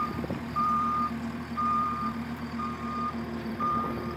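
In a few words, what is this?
skid steer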